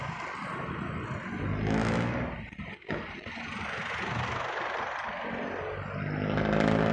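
Road traffic heard from a moving bicycle: passing motor vehicle engines over steady wind and road noise. One engine hum swells about one and a half seconds in, and a louder one builds near the end.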